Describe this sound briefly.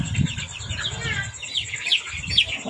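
Young chicks peeping: a scattered series of short, high chirps, each falling in pitch, several in the later half.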